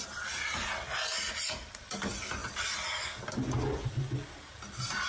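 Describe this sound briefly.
Slotted metal spatula stirring and scraping okra, onions and tomatoes around a stainless steel sauté pan while the mixture sizzles.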